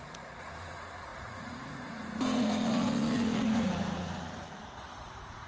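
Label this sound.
car exhaust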